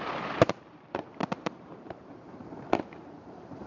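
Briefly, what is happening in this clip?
Aerial fireworks display: a dense, irregular run of shell bursts and crackling reports.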